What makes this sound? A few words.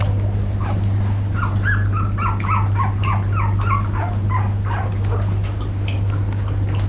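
puppy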